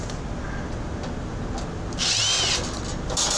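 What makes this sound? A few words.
cordless drill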